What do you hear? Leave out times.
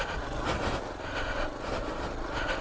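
Hero XPulse 200 4V single-cylinder dual-sport motorcycle running while riding over a rough off-road track, with frequent knocks and clatter from the bike jolting over the ground.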